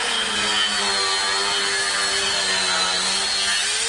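Angle grinder with a thin cutoff wheel cutting into aluminum pipe, a loud steady whine under load; near the end the motor's pitch rises.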